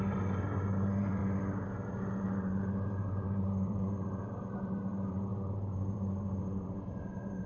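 Husqvarna TC 114 riding lawn mower's single-cylinder 452 cc petrol engine running at a steady speed as the mower drives away, its sound growing duller and a little quieter from about halfway through.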